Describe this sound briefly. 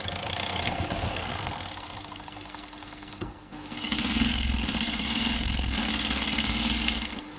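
Sewing machine stitching in runs.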